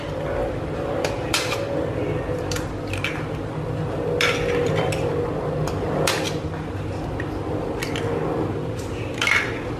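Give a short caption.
Duck eggs being cracked one after another with a kitchen knife, sharp taps and shell cracks at irregular intervals, with shells set down on a ceramic plate. Under it runs a steady hum whose tone slowly falls in pitch.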